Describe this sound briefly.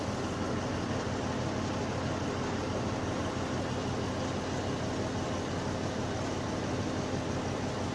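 Mobile crane's diesel engine running steadily at an even speed while it holds a load on its hook.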